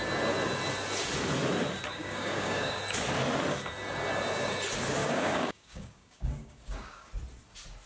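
Cylinder vacuum cleaner running and pushed back and forth over carpet, a steady noise with a faint motor whine. It cuts off suddenly about six seconds in, followed by a few soft low thumps.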